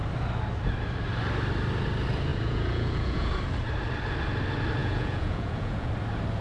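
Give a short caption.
Road traffic: motor vehicle engines running steadily, a continuous low rumble of passing traffic.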